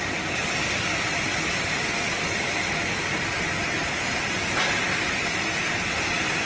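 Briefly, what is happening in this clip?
ZJ-2500 container-sterilizing machine running with steady mechanical noise from its chain conveyor and drive, and a couple of faint clicks.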